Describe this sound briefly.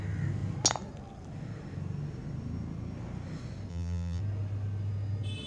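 Homemade microwave-oven-transformer arc welder humming low and steady in stretches that start and stop abruptly.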